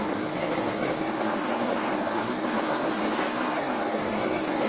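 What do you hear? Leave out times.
Steady mechanical hum of electric trains at a station, two steady low tones over a rushing noise, like train blowers and air-conditioning units running.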